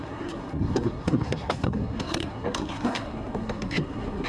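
A plywood shipping crate being taken apart: a run of irregular wooden knocks and clicks from about a second in as its lid and panels are handled and unfastened.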